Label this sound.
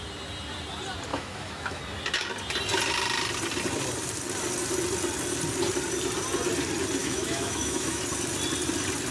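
churning machine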